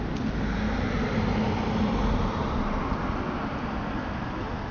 Sound effects > Vehicles
Car 2025-10-27 klo 20.12.58
Car, Field-recording, Finland